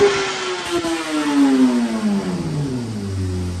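2017 BMW S1000RR inline-four with a full Akrapovic race exhaust, revs falling steadily from high rpm off the throttle at the end of a dyno run, then settling to a steady low speed about three seconds in.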